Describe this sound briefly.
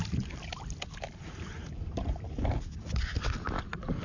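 Small splashes and water sloshing against a boat's side as a bass is held in the lake by hand and released. Scattered knocks and taps on the hull run throughout.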